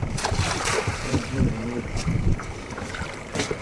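Boat deck ambience with wind on the microphone, as a hoop-framed fishing net is thrown overboard: brief rushes of splash noise about half a second and a second in as it hits the water.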